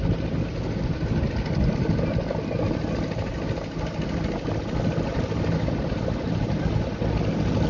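Small motorboat engine running steadily out on the river, a steady drone over an uneven low rumble.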